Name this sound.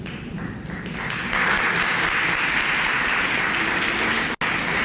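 applause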